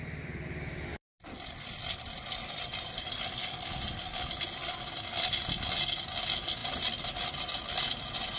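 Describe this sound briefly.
Road traffic noise.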